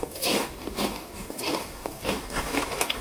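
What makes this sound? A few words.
chewing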